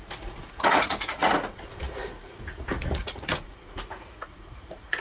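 Handling sounds of paper and crafting supplies on a desk: a few short rustles and scrapes, the loudest about a second in.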